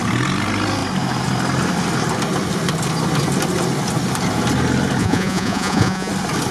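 Off-road vehicle's engine running steadily, heard from inside the cabin as it drives a wet, muddy forest track, with a few light clicks and rattles.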